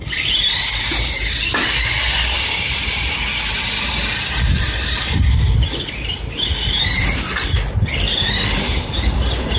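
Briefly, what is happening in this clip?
Electric motor and gears of a KD Summit S600 RC monster truck whining as it drives, the pitch rising and falling with each burst of throttle and cutting out briefly several times.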